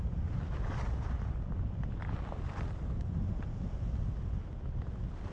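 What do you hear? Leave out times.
Wind rushing over the microphone of a skier going downhill, a steady low rumble.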